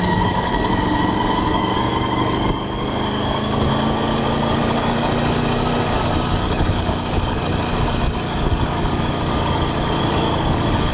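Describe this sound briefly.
Motorcycle engine running at road speed, heard from the bike itself, its note shifting up and down in pitch with throttle, over heavy wind rush.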